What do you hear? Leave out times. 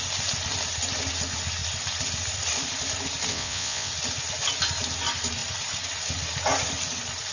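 Chopped onion frying in mustard oil in a steel kadhai, a steady sizzle, with a few metal scrapes of a spatula stirring it against the pan.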